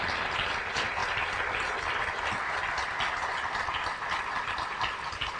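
Audience applause: many hands clapping in a steady, even patter.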